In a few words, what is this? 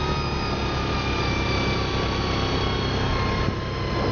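UTV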